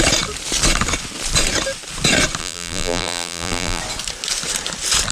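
A long-handled digging tool chopping into soft farm soil in repeated strokes, a little more than one a second, each a sudden scrape and thud of the blade breaking and throwing dirt as a hole is dug to recover a metal-detector target.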